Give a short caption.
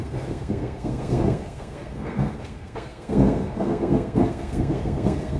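Suburban train heard from inside a carriage as it rolls out of a station: a steady running rumble, with stretches of loud wheel clatter where the wheels cross rail joints and points, and a few sharp knocks.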